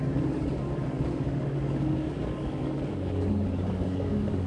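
Motorbike engine running steadily, mixed with road and wind noise from riding in traffic.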